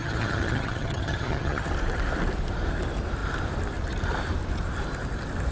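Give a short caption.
Penn spinning reel being wound in steadily, a soft continuous whir, over a low rumble of wind and water, while retrieving a hooked fish that is likely a mackerel.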